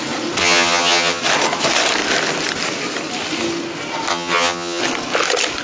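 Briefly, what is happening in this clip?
Hands scooping potting soil out of a plastic sack and dropping it into a plastic basin: irregular rustling and crinkling of the sack with the gritty patter of soil, in uneven bursts with short pauses between scoops.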